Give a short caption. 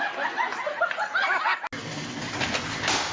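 A man's voice yelling.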